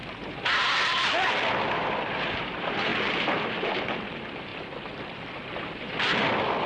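Special-effects explosions: a sudden loud blast about half a second in that rumbles on and slowly dies down, then a second blast about six seconds in.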